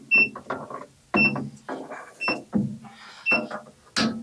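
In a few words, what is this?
gas leak detector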